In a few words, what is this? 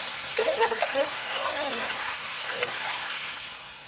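stream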